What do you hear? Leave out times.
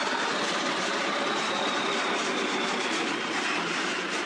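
Small dump truck's engine running as it drives past close by.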